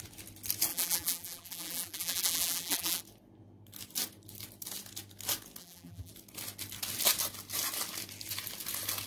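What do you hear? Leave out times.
Clear cellophane lollipop wrapper crinkling and rustling as it is handled and pulled off a swirl lollipop, in two long spells after a single sharp tap.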